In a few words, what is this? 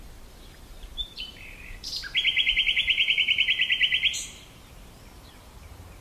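bird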